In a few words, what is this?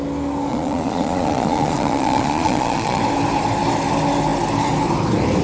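fire organ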